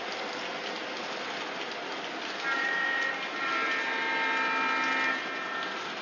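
Lionel O-scale model trains rolling on the layout's track with a steady rumble and clatter. About two seconds in, a locomotive's onboard sound system blows a multi-tone horn: a short blast, then a longer one of nearly two seconds.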